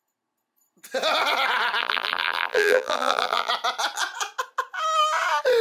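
Loud, prolonged laughter in quick pulses, starting about a second in.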